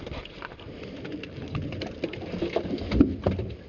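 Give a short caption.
Irregular knocks, thumps and splashes of a gillnet being hauled over the side of a boat and sockeye salmon picked out of it, muffled by the camera's waterproof case.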